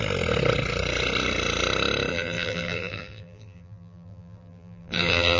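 A woman belching loudly in one long burp lasting about three and a half seconds, its low pitch wavering. Another short, loud sound starts near the end.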